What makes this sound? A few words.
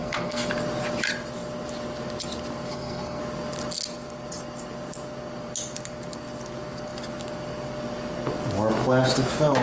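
plastic bag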